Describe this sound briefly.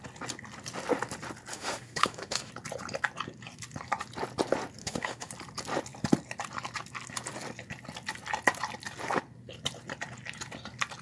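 A dog eating soft boiled rice from a bowl: dense, irregular wet chewing, smacking and lapping.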